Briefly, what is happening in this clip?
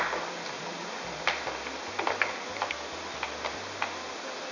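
A string of irregular plastic clicks and knocks.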